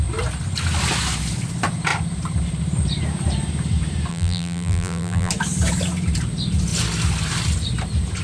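Water splashing and sloshing in short bursts as fish are cleaned and rinsed by hand in a basin, with a few sharp clicks and taps from the work. A steady low hum runs underneath.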